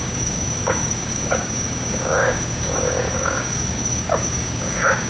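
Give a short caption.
Frogs croaking: short calls, some single and some in quick runs.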